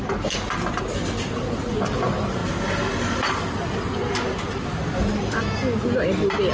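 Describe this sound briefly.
Spoons and cutlery clinking against ceramic bowls, cups and glasses in a handful of sharp clinks, over a low murmur of voices around a table.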